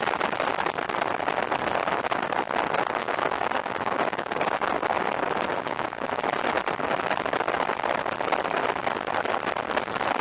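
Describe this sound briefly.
Can-Am Ryker three-wheeler's engine running at low speed.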